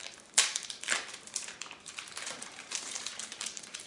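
Clear plastic wrapping crinkling and crackling as it is pulled off a wooden comb: irregular crackles, the sharpest about half a second and a second in.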